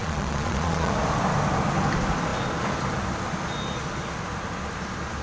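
Background motor-vehicle noise: a steady low hum and rushing, swelling for a couple of seconds from about half a second in, as a vehicle passes, then easing back.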